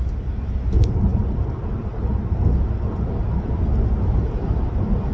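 Steady low rumble of road and engine noise inside a moving car's cabin, with a faint click about a second in.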